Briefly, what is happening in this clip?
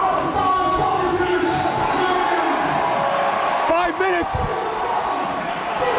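A man shouting a speech into a handheld microphone, his voice amplified through a hall's PA and echoing, with the crowd audible beneath.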